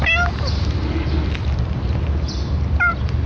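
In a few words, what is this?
cat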